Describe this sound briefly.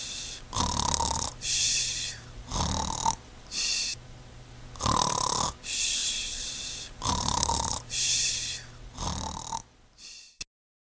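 Snoring.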